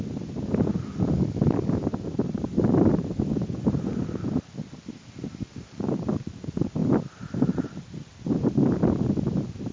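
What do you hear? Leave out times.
Strong gusty wind blowing across the microphone, coming and going in loud, irregular rushes.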